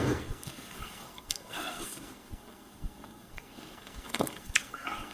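Plastic water bottle handled after a drink: a short breath just after the start, then sharp plastic clicks and crackles as the bottle is handled, with a cluster near the end as the cap is screwed back on.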